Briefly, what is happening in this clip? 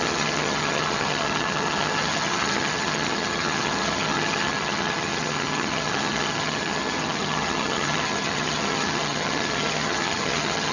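Kubota B2140 compact tractor's diesel engine running steadily while it drives a rotary tiller through a flooded rice paddy.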